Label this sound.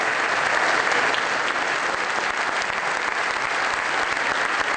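applause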